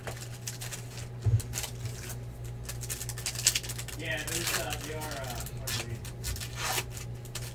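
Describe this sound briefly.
Foil trading-card pack wrappers being torn open and crinkled by hand, with a run of short crackles throughout.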